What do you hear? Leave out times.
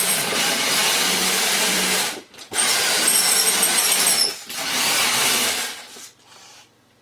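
Small electric motors and gearing of a homemade radio-controlled puppet whirring as it drives and turns. The whirring runs in long stretches that stop and restart several times.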